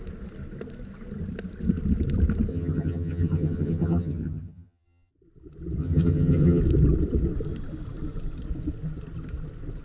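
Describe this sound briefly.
Underwater sound picked up through a camera housing.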